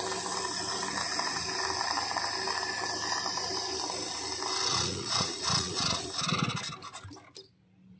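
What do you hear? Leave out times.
Maruti 800's three-cylinder carburetted engine running with the air cleaner off.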